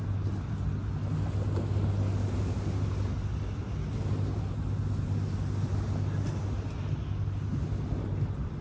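Steady low motor hum from an unseen engine, over gentle small waves washing on the sand.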